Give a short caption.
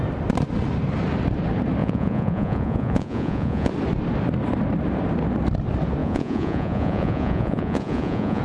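Fireworks display: aerial shells bursting in a rapid, irregular string of bangs over a steady rumble.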